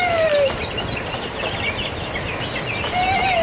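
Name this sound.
voice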